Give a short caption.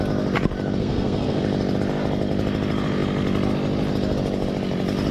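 A chainsaw engine running steadily without a break, its pitch holding even.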